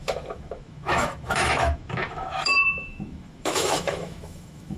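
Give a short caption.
Metal spoon scooping sugar from a plastic container and clinking against the dishes.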